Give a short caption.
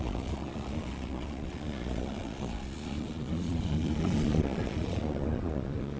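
Engine of a nearby commercial fishing boat running as a steady drone.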